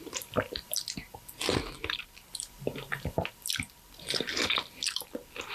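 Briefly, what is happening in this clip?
Biting and chewing soft, juicy ripe mango flesh: mouth sounds of wet clicks and smacks coming in irregular bursts.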